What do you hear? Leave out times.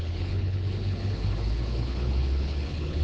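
Scania single-deck bus heard from inside the passenger saloon while under way: a steady low engine and drivetrain rumble.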